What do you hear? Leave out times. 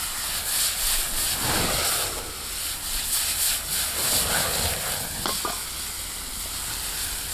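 Fried, ice-chilled noodles dropped into hot oil in a steel pan over a campfire.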